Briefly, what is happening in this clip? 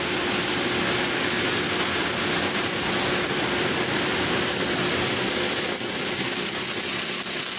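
Omag Blade5 CNC saw's diamond disc blade spinning and grinding into a stone block: a steady cutting noise with a constant hum underneath.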